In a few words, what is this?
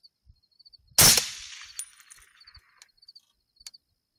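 gunshot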